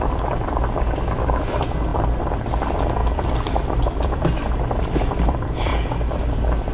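Large pot of cow skin and water boiling steadily, with many small crackles and pops.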